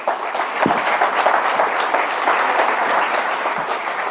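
Audience applauding, a dense steady patter of many hands clapping, with one low thump about a second in.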